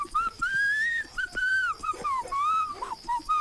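A person whistling a tune: a string of short notes that glide up and down, one clear pitch at a time.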